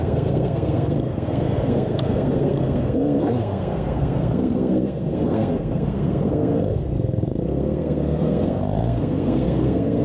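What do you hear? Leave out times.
Yamaha YZ250X two-stroke dirt-bike engine revving up and down constantly as it is ridden over rocks and dirt, with other dirt bikes' engines revving alongside. Short clatters come from the bike working over the rocks.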